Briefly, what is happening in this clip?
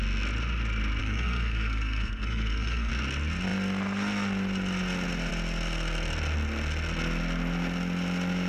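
Vintage racing motorcycle engines running on a start grid, a steady buzzing drone.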